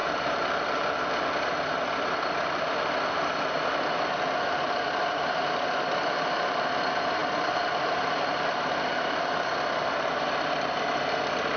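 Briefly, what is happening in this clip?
Mecof CS8 bed milling machine running under power: a steady machine drone with a few steady whining tones held over it.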